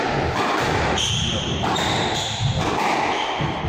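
Squash rally: a string of sharp ball strikes off rackets and the court walls, mixed with short high squeaks of court shoes on the wooden floor.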